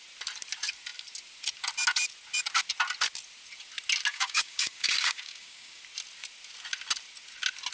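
Metal parts and wiring of a gutted microwave oven clinking and rattling as they are handled and pulled from the chassis: scattered light clicks and clinks in irregular clusters with short pauses between.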